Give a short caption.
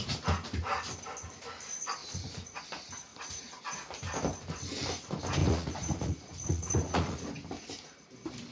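German shepherd whining and whimpering in short, broken calls, excited while the kitten is played with. Soft knocks and scuffles come from the kitten jumping on the sofa.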